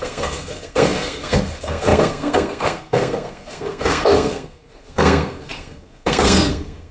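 Cardboard box of glass jars being handled and unpacked: irregular rustling and scraping of the box and its packaging, with sharp knocks, the loudest two a little past the middle and near the end.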